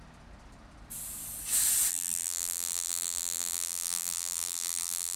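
Compressed-air blow gun blowing through a small Honda GCV160 carburetor jet to clear it out after cleaning. A softer hiss starts about a second in, becomes a loud, steady hiss about half a second later, and cuts off suddenly just before the end.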